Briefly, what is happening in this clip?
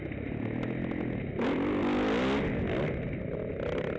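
Enduro dirt bike's engine revving up and down over and over as it is ridden over rough ground, heard close from the rider's helmet, with frequent sharp knocks and clatter from the bike over the bumps.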